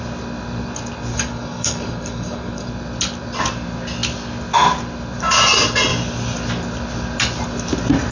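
Eating sounds from a meal of rice eaten by hand off a plate: scattered light clicks and clinks on the plate, the sharpest about four and a half seconds in and twice near the end.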